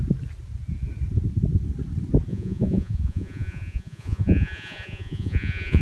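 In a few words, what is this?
goat herd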